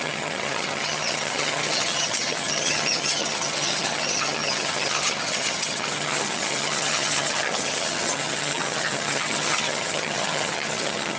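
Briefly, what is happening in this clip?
Steady high insect buzzing with a short bird chirp.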